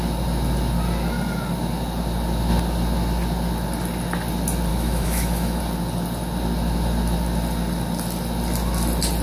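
Steady low background hum, with a few faint crunches as crispy fried chicken is bitten and chewed.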